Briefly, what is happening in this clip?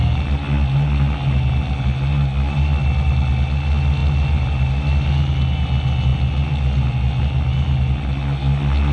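Brushless motors and propellers of a 450-size quadcopter running close to the camera on its frame: a steady, loud hum with a wavering high whine over it.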